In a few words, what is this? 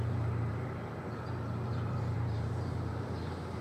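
ship engine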